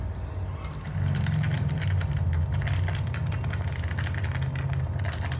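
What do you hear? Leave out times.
Spice containers being worked over a pan of pasta.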